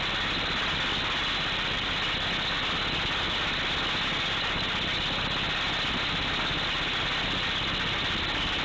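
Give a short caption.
Pneumatic air hammer on a truck-mounted drill rig drilling through solid rock: loud, steady rapid hammering with the rush of compressed air blowing rock dust out of the hole, over the running engine.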